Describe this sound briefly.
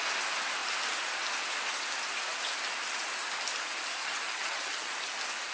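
Steady rain falling and pattering on wet ground and surfaces, with scattered single drops ticking.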